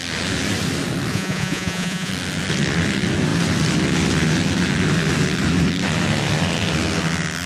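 Motocross dirt bike engines running hard on a track, their pitch wavering as riders work the throttle, growing louder about two and a half seconds in.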